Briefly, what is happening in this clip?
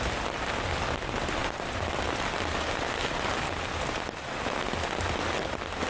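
Heavy, unbroken rain falling steadily on a canvas camping tarp overhead and the wet grass around it.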